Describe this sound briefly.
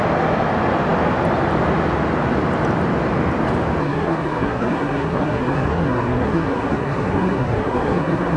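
Boeing 747-400's four jet engines running steadily at low taxi power as the airliner taxis toward the runway, a constant even rumble with no change in thrust.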